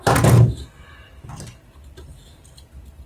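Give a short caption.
Hands handling the plastic receiver case on a wooden tabletop.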